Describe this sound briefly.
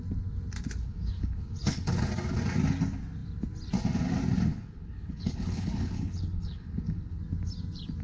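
Outdoor ambience: a steady low rumble.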